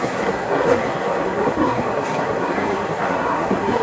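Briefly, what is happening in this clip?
Diesel railcar running, heard from inside the passenger cabin, with wheel squeal as it takes curves.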